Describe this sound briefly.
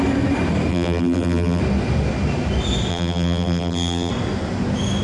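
Singapore MRT train moving alongside the platform behind the screen doors: a steady low rumble.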